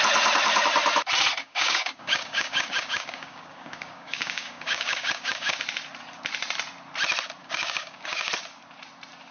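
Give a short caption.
Airsoft rifles firing in rapid full-auto bursts.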